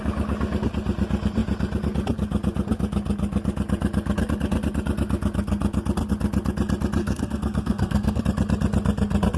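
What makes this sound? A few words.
motorcycle engine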